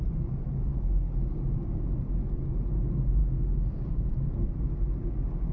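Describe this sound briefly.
Steady low rumble of road and engine noise inside a Mazda3's cabin while driving.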